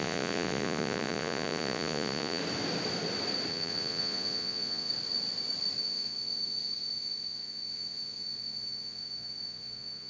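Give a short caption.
Passenger coaches of an intercity train rolling slowly past at a station, slowing to a stop.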